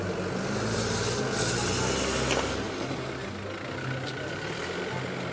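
Forklift engine running steadily, a little louder in the first half, while it drags a steel crawler track chain over cobblestone paving. The links scrape and rattle on the stones as the chain is rolled up.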